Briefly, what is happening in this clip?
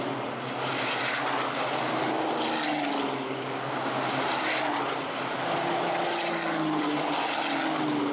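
Field of turbo-diesel Formula Truck racing trucks passing on the circuit. The loud engine noise is sustained, and repeated engine notes fall in pitch as each truck goes by.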